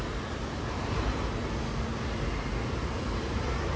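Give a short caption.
Subway train running, heard from inside the car.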